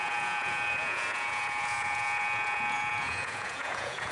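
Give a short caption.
Basketball game in a large gym: a ball bouncing on the hardwood floor and sneakers squeaking, under the voices of players and spectators echoing in the hall.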